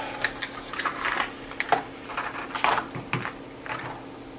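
Hands handling a cardboard box of 9mm pistol cartridges and taking a round out: a run of small, irregular clicks and rustles.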